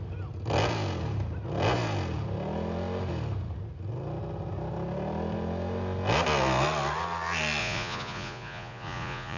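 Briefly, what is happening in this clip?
Hillclimb dirt bike engine revving hard under full throttle up a steep sand hill, its pitch surging up and down again and again as the rear wheel spins and grips.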